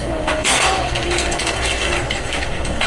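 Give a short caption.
Small boxes and packets of store goods being handled and set down in a plastic bucket: scattered light clicks and knocks.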